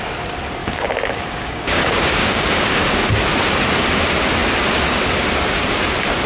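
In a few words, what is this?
background noise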